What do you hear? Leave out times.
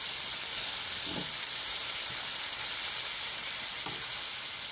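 Sliced onions, sweet peppers and tomato frying in oil in a stainless-steel skillet.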